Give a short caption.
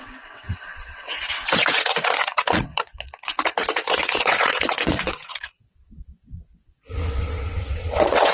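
Car tyre rolling over and crushing small objects on asphalt.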